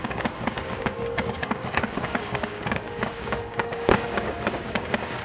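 Fireworks display going off in rapid succession: a dense stream of sharp bangs and crackles, with one louder bang about four seconds in.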